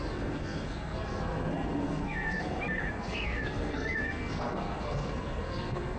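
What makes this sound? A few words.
bird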